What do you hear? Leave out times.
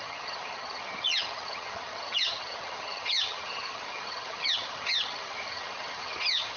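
Rose-ringed parakeet calling in sharp, loud screeches, each a quick steeply falling note.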